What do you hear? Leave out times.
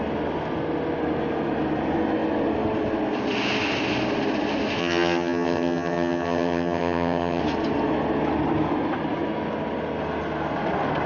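Loader engine running steadily at a constant pitch.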